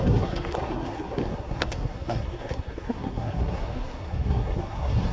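Wind buffeting a GoPro's microphone during a mountain bike ride: a steady low rumble, with a few sharp clicks and rattles from the bike about one and a half to two and a half seconds in.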